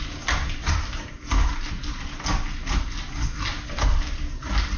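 Plastic zip-top bag of brine and bluefish pieces being squeezed and shifted in a bowl: liquid sloshing and plastic crinkling, with irregular soft knocks, the heaviest about one and a half seconds in and again about four seconds in.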